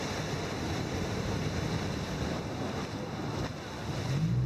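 Motorboat running fast through rough sea: a steady, loud rush of wind and churning water over the motor's drone, with a short rise and fall in pitch near the end.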